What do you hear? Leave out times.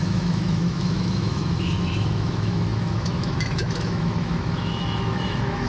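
Steady low rumble of road traffic.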